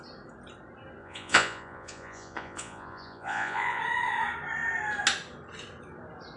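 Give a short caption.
Fork and spoon clicking and scraping against a plate as fried fish is picked apart, a handful of sharp clinks spread through.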